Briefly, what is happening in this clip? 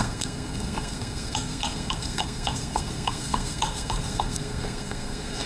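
A knife cutting baked cookie bars in a ceramic baking dish, the blade clicking and tapping against the dish in short, sharp knocks.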